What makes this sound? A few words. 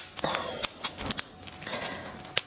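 shrimp peeling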